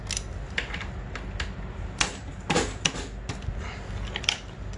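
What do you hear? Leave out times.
Hand socket ratchet clicking in irregular short bursts as the 12 mm mounting bolts of a dirt bike's front brake caliper are turned out.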